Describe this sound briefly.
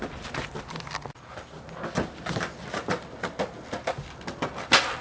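Skateboard on concrete: wheels rolling, with sharp wooden clacks of the board.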